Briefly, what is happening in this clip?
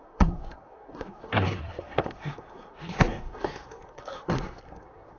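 Rubble being dug out by hand: several dull thuds and knocks of stones and earth being moved and dropped.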